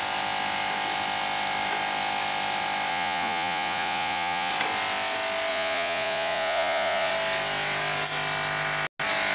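Steady electric motor-like buzzing hum, broken by a brief gap about eight and a half seconds in.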